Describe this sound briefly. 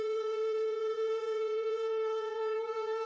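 Shofar sounded in one long, unbroken blast held at a single steady pitch.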